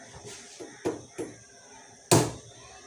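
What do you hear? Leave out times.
A large kitchen knife chopping into a whole, very hard pumpkin.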